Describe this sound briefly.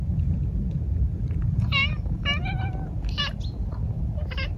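A cat meowing repeatedly.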